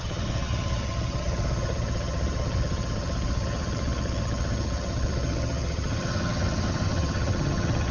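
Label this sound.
motorcycle engine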